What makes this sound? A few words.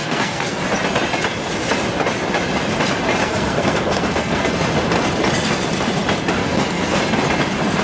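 diesel locomotive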